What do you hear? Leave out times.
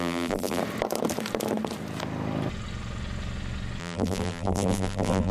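Car tyre rolling slowly over small coloured balls on asphalt, crushing them with two bursts of crackling and crunching, over the car's low running and tyre noise.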